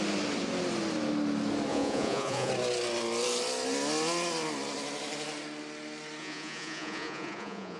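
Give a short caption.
Hillclimb racing cars running past one after another, engines revving hard, their pitch climbing and dropping again and again with each gear change.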